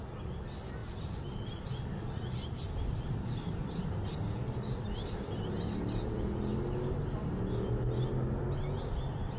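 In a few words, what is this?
bird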